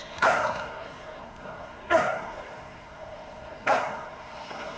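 Three hard smacks of boxing gloves landing on focus mitts, about 1.7 seconds apart. Each is a sharp crack that trails off in echo.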